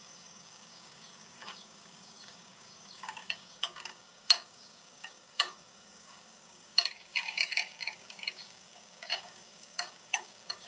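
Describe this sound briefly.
Liquid poured from a carton into a glass bowl.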